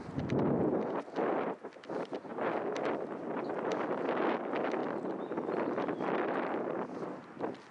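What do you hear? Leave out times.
Wind buffeting the microphone outdoors.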